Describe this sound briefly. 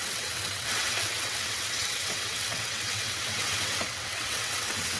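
Marinated chicken fillets sizzling steadily in an oiled grill pan, with a few faint taps as metal tongs lift the pieces out.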